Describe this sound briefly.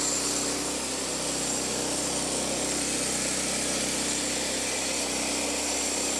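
Wood-Mizer LX50 Start portable band sawmill running steadily, its engine under load as the band blade cuts lengthwise through a log.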